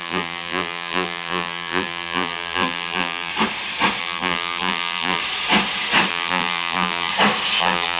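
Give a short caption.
Maunsell U class two-cylinder steam locomotive 31806 approaching.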